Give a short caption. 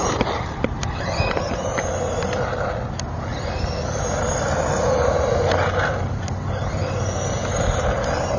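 PHYWESS 1:16 scale 4x4 electric RC truck driving on concrete: after a few light clicks.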